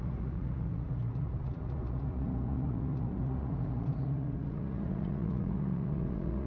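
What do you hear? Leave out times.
Volkswagen Golf 7 GTI TCR's turbocharged 2.0-litre four-cylinder engine heard from inside the car, its pitch falling and rising several times as the car slows and accelerates through the gears.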